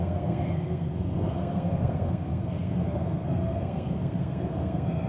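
Shenzhen Metro Line 6 train running past the platform behind the screen doors: a steady, loud rumble of wheels and running gear.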